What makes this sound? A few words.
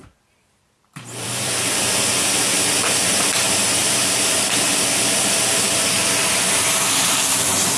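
vacuum cleaner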